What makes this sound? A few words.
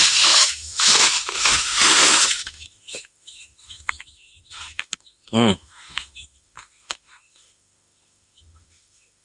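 plastic sack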